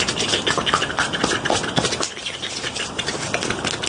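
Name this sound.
finger tapping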